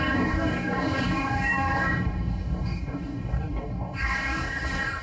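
Train horn sounding in two long blasts, the first ending about two seconds in and the second starting about four seconds in, over the steady rumble of the train running on the rails.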